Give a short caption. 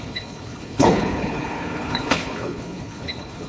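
Steady machine-room noise from a chocolate ball mill plant.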